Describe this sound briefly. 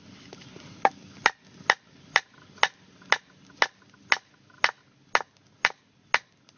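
A wooden stick being split lengthwise by blows from a wooden club.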